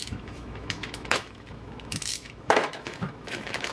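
A rag rubbing and rustling over an aluminium fan shroud as dirt and grease are wiped off it, in a string of short scuffs and scrapes, the loudest a little under three seconds in.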